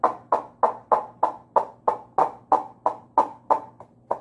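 Plastic-cup 'chicken' noisemaker: a wet paper towel gripped on a yarn string threaded through the cup's bottom is pulled along the string, and the cup sounds a rhythmic clucking like a chicken. It gives about three sharp squawks a second, each fading quickly.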